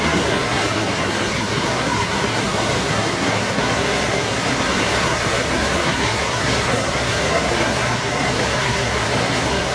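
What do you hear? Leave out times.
Class 67 diesel locomotive's two-stroke V12 engine working under power as the train pulls away from a station and gathers speed, with wheel and rail noise. A deep steady drone eases after about half way, while a higher whine rises slowly as the speed builds.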